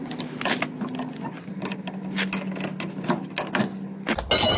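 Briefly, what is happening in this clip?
Metal clinks and taps as the top trunnion cap and pin, with its taper roller bearing, are worked loose and lifted out of a JCB 3CX front axle swivel hub.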